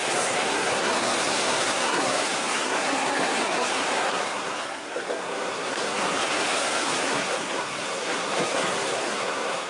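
Small sea waves washing against concrete tetrapods on a breakwater: a steady hiss of water that swells and eases, with a couple of faint clicks of splashing.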